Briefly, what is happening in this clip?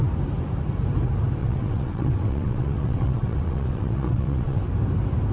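Inside the cabin of a Citroën C3 1.0, whose three-cylinder engine is cruising at high highway speed of around 150 km/h. There is a steady low engine drone under an even rush of tyre and road noise.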